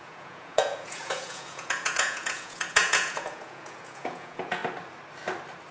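Stainless-steel mixer-grinder jar clinking and rattling as it is handled and set on its base: a quick run of sharp metal knocks and clatters, busiest in the first few seconds, then thinning out.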